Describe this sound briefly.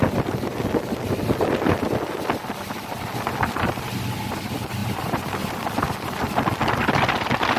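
Motorboat running at speed, with wind buffeting the microphone over the engine and the rushing water of the wake.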